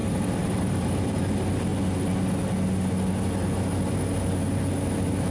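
Engine and propeller of a light high-wing airplane running steadily at climb power, heard from inside the cabin just after takeoff: a constant low drone with a thin high whine above it.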